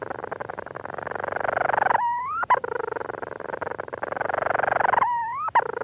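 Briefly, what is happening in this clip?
Leach's storm petrel calling close up from inside its burrow.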